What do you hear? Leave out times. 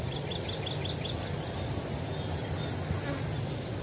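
Steady low outdoor rumble.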